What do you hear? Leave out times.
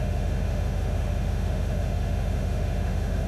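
The 2004 GMC Sierra's LLY Duramax 6.6-litre V8 turbodiesel idles steadily through a 4-inch MBRP straight-pipe exhaust, still cold about a minute after a cold start.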